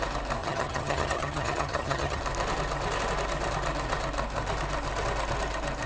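Ralson zigzag sewing machine running at a steady speed, its needle stitching with a fast, even rattle over a low hum. It is a test seam after the bobbin case's tension screw has been adjusted to cure poor zigzag stitching.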